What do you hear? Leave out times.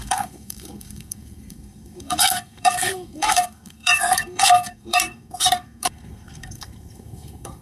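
Metal cookware clinking.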